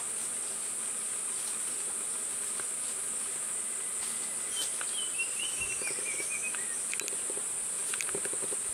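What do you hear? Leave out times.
A steady, high-pitched insect drone, with short phrases of distant birdsong now and then and scattered sharp clicks and rustles of dry leaf litter, fitting a rusty-cheeked scimitar babbler turning over leaves as it forages.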